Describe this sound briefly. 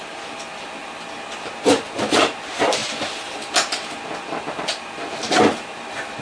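Cardboard tool box being handled and turned around on a wooden workbench: several sharp knocks and thumps of cardboard against wood, with quieter rustling between them.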